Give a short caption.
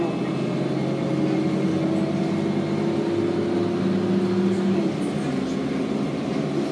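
2007 Orion VII diesel bus engine heard from inside the cabin while the bus is under way.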